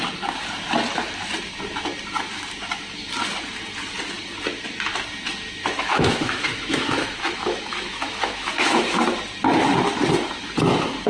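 Cardboard packaging and plastic wrapping being handled while parts are taken out of a box: rustling and scraping with scattered light knocks, and two sharper knocks near the end.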